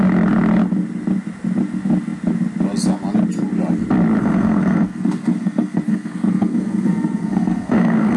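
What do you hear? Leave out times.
EMG loudspeaker audio of a very long myokymic discharge: a continuous low buzz from the same motor unit firing repetitively in bursts.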